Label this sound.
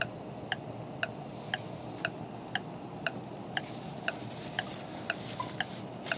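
gas burner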